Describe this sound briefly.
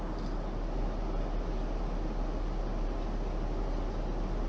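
Steady cabin noise of a Boeing 787-9 in cruise: airflow and the drone of its Rolls-Royce Trent 1000 engines heard from a window seat.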